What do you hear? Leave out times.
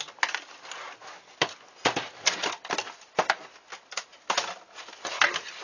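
Laptop being taken apart by hand: plastic case parts clicking, knocking and scraping against each other and the table in quick, irregular bursts.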